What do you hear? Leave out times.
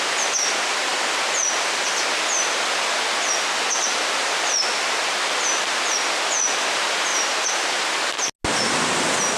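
Mountain forest ambience.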